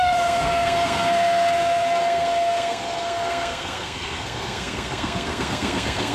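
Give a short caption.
Two electric trains running through a station at speed on parallel tracks: a MEMU electric multiple unit and an LHB express hauled by a WAG-7 electric locomotive.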